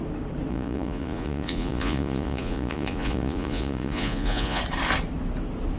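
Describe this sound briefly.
Paper burger wrapper crinkling as it is handled and pulled away from the burger, with faint chewing.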